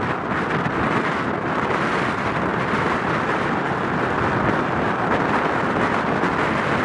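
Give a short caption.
Boeing 737 jet engines running at low power while the airliner taxis, a steady rumbling noise with wind on the microphone.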